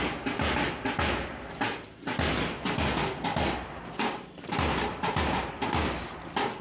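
Marching bass drum beating a steady march time, about one beat a second, over a continuous rush of outdoor noise.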